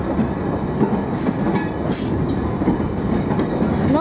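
Yeoman stone hopper wagons of a freight train rolling steadily past, their wheels rumbling and clattering over the rail joints with scattered short clicks.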